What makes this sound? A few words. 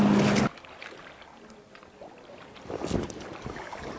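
outboard motor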